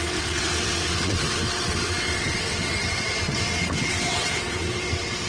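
Coin-operated car wash vacuum running: a steady whine over the rush of air through the hose, the motor having just spun up. Two sharp knocks come about three and three and a half seconds in.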